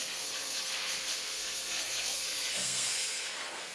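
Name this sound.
shower spray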